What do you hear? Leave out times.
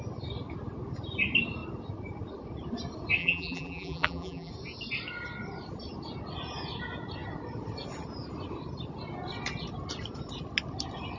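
Small birds chirping and calling, many short scattered chirps over a steady low background hiss.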